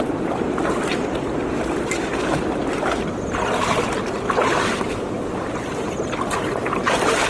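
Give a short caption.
Shallow rocky stream trickling steadily.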